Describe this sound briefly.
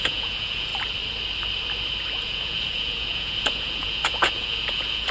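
Carp sucking floating bread off the lake surface, heard as scattered soft clicks and pops, over a steady high-pitched hiss.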